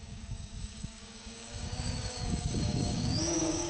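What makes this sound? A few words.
drone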